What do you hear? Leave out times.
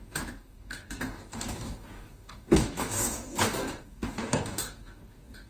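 Cardboard shipping box being handled and opened: rustling and scraping of cardboard in short spells.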